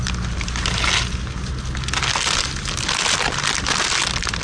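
Plastic instant-ramen packet crinkling as it is handled, in irregular rustling bursts that grow loudest over the second half.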